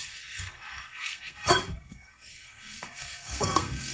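Cleaning cloth being wiped over a white nightstand: soft, irregular rubbing and handling noises, with one louder brief stroke a little before halfway.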